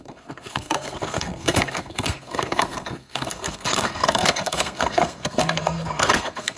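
A cardboard booster box being opened by hand and a clear plastic tray of miniature figures drawn out of it: a dense run of quick crackles, clicks and scrapes of stiff cardboard and plastic.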